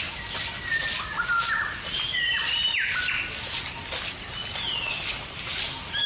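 Forest birds calling: a scatter of short clear whistled notes, several of them sliding downward in pitch.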